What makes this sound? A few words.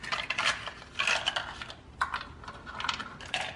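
hand tools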